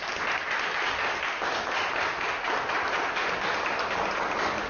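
A small audience applauding: many hands clapping in a dense, steady patter.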